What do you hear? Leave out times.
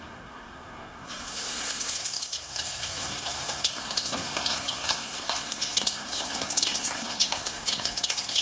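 Bone-in beef short ribs (kalbi) deep-frying in hot oil.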